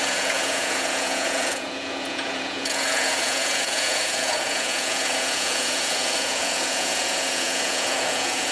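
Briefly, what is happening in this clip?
A small wood lathe runs with a steady hum while a hand-held flat turning chisel cuts a spinning wooden blank, giving a continuous scraping hiss as shavings come off. The hiss breaks off briefly several times where the tool leaves the wood.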